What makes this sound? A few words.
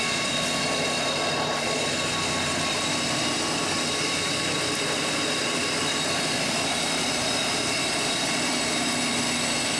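stick slicing machine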